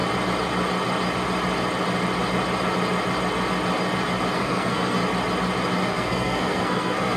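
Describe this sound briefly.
Metal lathe running at a steady speed, an even machine hum that does not change, as a boring bar cuts a groove inside the bore of a bullet mold.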